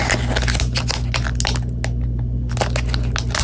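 Foil Pokémon booster-pack wrapper crinkling and crackling as it is handled and pulled open, a run of light crackles with a short lull a little past halfway.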